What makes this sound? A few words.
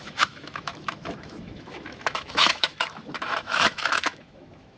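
barnacle scraping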